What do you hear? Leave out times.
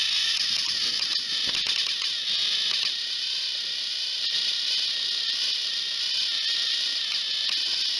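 Two battery-powered toy train engines' small electric motors and plastic gearboxes whirring steadily as they push against each other buffer to buffer on plastic track.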